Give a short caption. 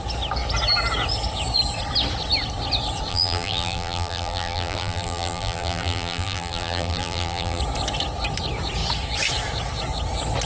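Outdoor background with birds chirping now and then over a steady low rumble.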